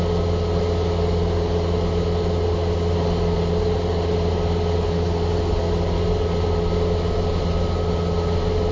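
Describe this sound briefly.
Motorboat engine running steadily at low speed, just above idle.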